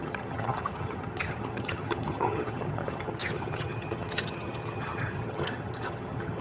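A person eating rice and dal by hand: fingers mixing food on a steel plate, then close-miked chewing and mouth smacks. Scattered small wet clicks, with one sharper click about two and a half seconds in.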